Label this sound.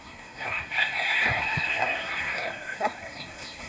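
rooster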